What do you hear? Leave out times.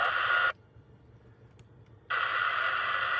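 Two-way radio transmissions.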